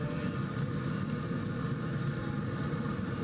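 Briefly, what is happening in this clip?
Pellet grill running hot for direct searing: a steady low roar of its fan-blown pellet fire, with a faint steady hum from the blower motor.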